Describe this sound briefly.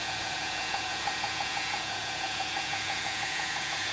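A few clicks and knocks.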